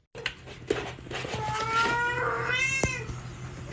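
A cat giving one long meow that rises in pitch toward its end, with a sharp click about three seconds in.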